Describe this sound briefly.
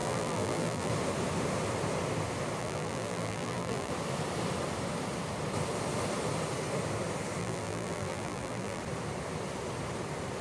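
Sea surf breaking against rocks.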